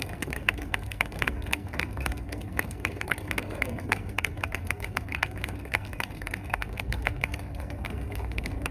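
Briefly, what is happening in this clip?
Audience applauding.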